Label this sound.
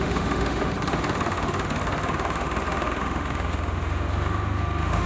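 tractor engine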